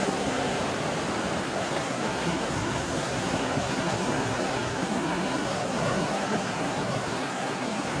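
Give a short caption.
Caribbean Sea surf breaking along a rocky shore.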